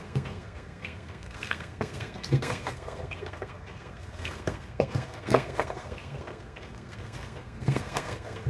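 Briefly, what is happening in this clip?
Small metal garden trowel scooping potting mix of garden soil, carbonized rice hull and pumice from a plastic tub and tipping it into a plastic nursery bag. Irregular scrapes and crunches, with soil pattering onto plastic, over a faint steady low hum.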